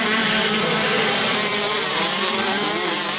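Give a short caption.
Several motocross dirt-bike engines revving, overlapping, their pitch rising and falling again and again as the bikes accelerate and back off around the track.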